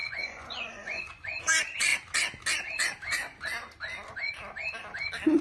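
French bulldog puppy yapping in a rapid series of short, high-pitched barks, about three a second.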